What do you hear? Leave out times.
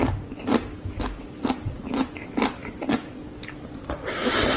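Close-miked eating of stir-fried instant noodles.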